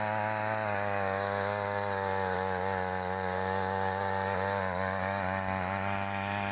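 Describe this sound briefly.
Mini weeder (small power tiller) with a small two-stroke petrol engine running steadily under load while its tines churn through soil.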